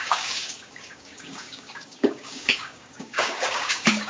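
Bathwater splashing and sloshing in a large steel basin as a baby monkey swims through it and a hand stirs the soapy water, in irregular splashes, the sharpest about two seconds in.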